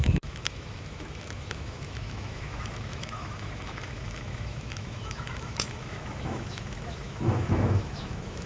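Squid and octopus sizzling on a wire grill over charcoal: a steady hiss with scattered small crackles and pops, and one sharper pop about five and a half seconds in. A brief low rumble joins near the end.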